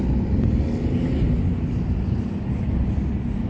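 Steady low rumble of outdoor background noise picked up by a handheld phone's microphone.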